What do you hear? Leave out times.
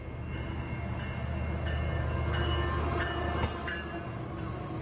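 GO Transit commuter train passing: bi-level passenger coaches rolling by with wheels clacking over rail joints over a low diesel locomotive drone.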